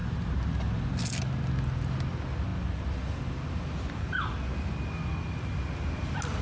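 A young puppy gives a short, high, falling whimper a little past the middle, and a fainter squeak near the end, over a steady low rumble. A sharp click about half a second in is the loudest moment.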